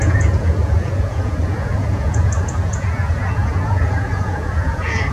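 Waterfowl calling in the background, with louder honking calls about four and a half seconds in, and a small bird's high, thin notes in quick runs of four near the start and again about halfway, over a steady low rumble.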